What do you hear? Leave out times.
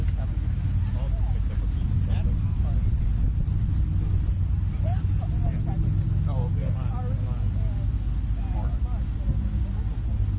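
A loud, steady low rumble with distant voices calling faintly over it.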